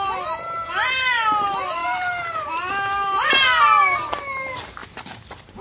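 Several cats meowing and yowling, their calls overlapping, each rising then falling in pitch, with a short lull about five seconds in.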